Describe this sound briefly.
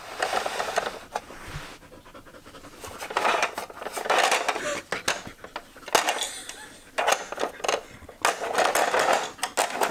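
Samoyed panting heavily in irregular bursts close to the microphone, with several sharp plastic clicks and knocks as it paws and noses at a Trixie plastic puzzle board.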